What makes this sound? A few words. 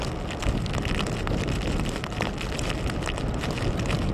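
wind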